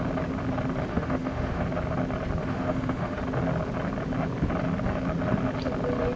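Steady background hum and hiss of room noise with a faint steady tone in it, unchanging throughout.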